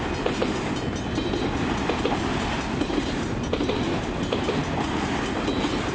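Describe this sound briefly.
Freight train of autorack cars rolling past: a steady, loud rumble and rattle of steel wheels on the rails, with small irregular clanks.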